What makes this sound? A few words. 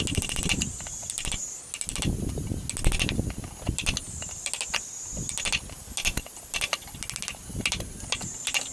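chisel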